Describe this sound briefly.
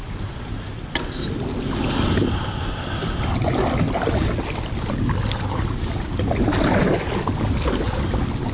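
Wind rumbling and buffeting on the microphone of a camera on a kayak, over water moving around the hull, with a few sharp knocks.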